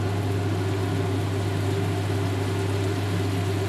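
Tomato and green pepper sofrito sizzling steadily in a frying pan, over a steady low hum.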